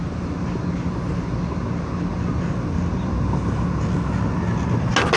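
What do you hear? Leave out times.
Skateboard on a concrete skatepark: a few distant clacks of the board.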